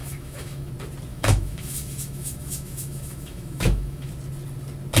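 A stack of baseball trading cards handled over a tabletop: faint rustles and flicks as cards are slid off the stack, with three soft thumps, about one and a half seconds in, near the middle and near the end.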